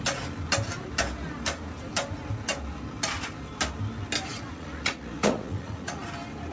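Metal spatula clacking and scraping on a large flat tawa as pav bhaji is stirred and spread, in a steady rhythm of about two strikes a second.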